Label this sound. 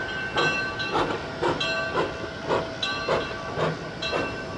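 steam locomotive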